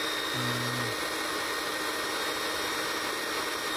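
Corded electric drill running free with no load, switched to reverse, giving a steady high whine at full speed that begins to wind down at the very end.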